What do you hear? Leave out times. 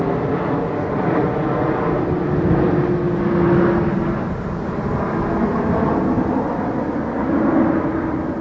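A steady engine drone with a faint hum that slowly sinks in pitch.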